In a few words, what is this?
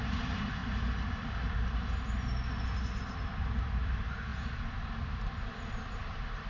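traffic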